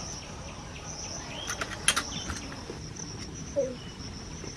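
Steady high-pitched chirring of insects in the background, with a short cluster of sharp clicks about two seconds in.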